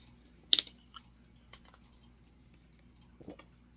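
Plastic water bottle handled while drinking: one sharp plastic click a little under a second in, then a few light crackles and clicks.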